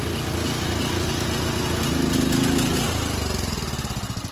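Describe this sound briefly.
Small air-cooled single-cylinder engine of a Wolf ride-on-mower go-kart running steadily, growing louder a couple of times.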